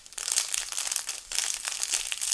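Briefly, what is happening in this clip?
Small plastic sachet crinkling as it is squeezed and shaken to tip confetti into a plastic cup.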